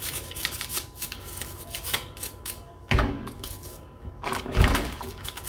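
Soft toothbrush scrubbing a plastic toy car in a bowl of soapy water: quick, irregular brushing strokes, with two louder knocks of the toy or hand against the bowl, about two and a half and four and a half seconds in.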